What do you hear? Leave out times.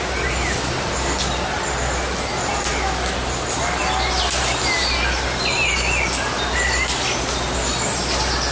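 Woodland ambience with birds calling and chirping on and off, over a low pulsing hum.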